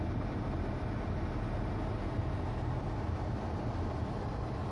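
Steady low rumble of a car's engine and tyres on a snowy, slushy road, heard from inside the cabin while driving.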